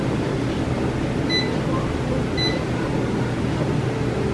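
Electric range's touch-control panel beeping as timer keys are pressed: three short, high beeps spaced a second or so apart.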